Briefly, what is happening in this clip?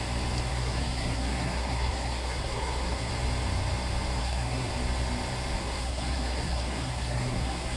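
Steady low mechanical hum with an even hiss over it.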